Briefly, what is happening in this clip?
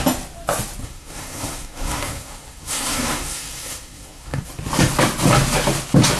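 Close-up chewing of dry cornstarch lumps eaten straight from the bag.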